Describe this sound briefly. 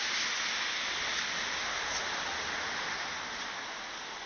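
Steady hiss of car tyres on a wet street.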